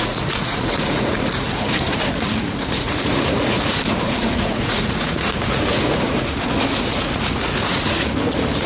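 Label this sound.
ribbon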